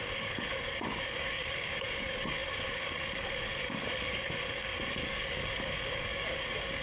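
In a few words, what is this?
tennis ball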